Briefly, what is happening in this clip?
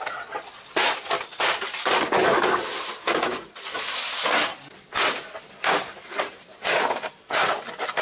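Bamboo poles knocking and clattering against each other and the ground as they are handled and laid out. Chickens cluck, and a rooster crows now and then.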